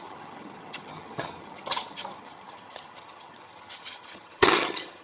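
Sword blows striking shields in a sparring bout: a sharp hit at the start, a few more over the next couple of seconds, and the loudest one near the end with a short ring after it.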